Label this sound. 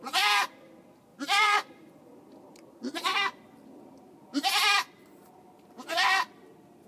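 goat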